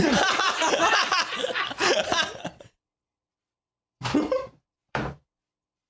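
People laughing hard together, dying away after about three seconds; after a short silent gap come a few brief bursts of laughter.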